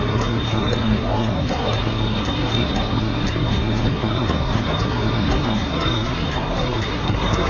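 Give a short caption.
Small propeller plane's engine droning steadily and loudly, heard from inside the cabin in flight, with rushing wind over it.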